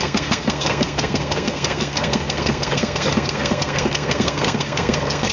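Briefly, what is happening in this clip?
Vintage stationary engine with twin flywheels running at a steady speed, a fast, even beat with sharp clicks from its exposed pushrod valve gear.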